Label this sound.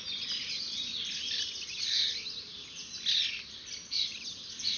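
songbirds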